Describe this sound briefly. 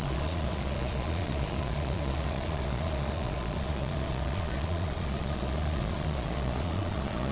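Light single-engine airplane's piston engine and propeller droning steadily inside the cabin on final approach to landing.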